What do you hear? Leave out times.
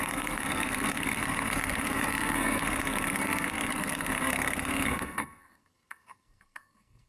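Quad bike engine running close to the microphone.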